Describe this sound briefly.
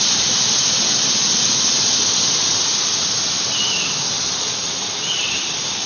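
Steady high-pitched insect chorus.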